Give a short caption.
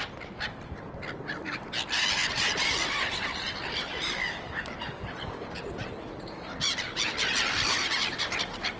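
A flock of gulls calling.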